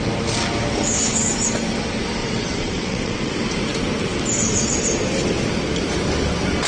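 Steady outdoor background noise with short high-pitched chirps about a second in and again around four and a half seconds, and a single sharp click near the end.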